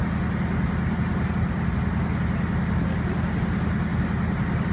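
Fire truck's engine running steadily with a low, even drone, keeping the extended aerial ladder powered.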